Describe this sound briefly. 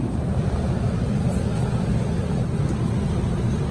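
Steady rumble of an Airbus A380 airliner's cabin in cruise flight, engine and airflow noise.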